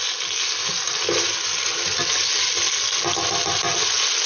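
Pork ribs, peppers and tomato sizzling steadily in hot oil at 180 °C in a Cecotec Olla GM multicooker pot, while a spoon stirs and scrapes through them. A quick run of clicks from the spoon against the pot comes about three seconds in.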